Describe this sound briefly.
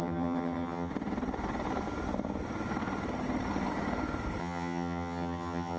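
Sikorsky S-64 Skycrane helicopter running steadily and loud: a thin, steady turbine whine over a deep, continuous rotor drone.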